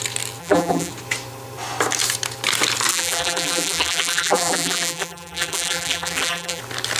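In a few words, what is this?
spray can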